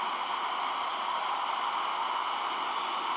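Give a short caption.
Handheld hair dryer running steadily, an even rush of blown air with a faint steady whine, heating clear vinyl film to soften it while it is stretched over a goggle lens.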